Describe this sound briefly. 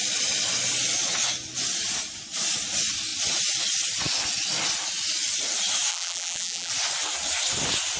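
Steam cleaner wand spraying steam over an engine bay: a steady, loud hiss with a few brief breaks.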